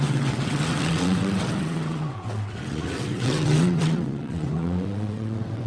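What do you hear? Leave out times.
Several demolition derby trucks' engines revving hard again and again, their pitches rising and falling and overlapping. There are a few sharp bangs as the trucks hit each other.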